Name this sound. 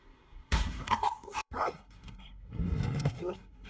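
dog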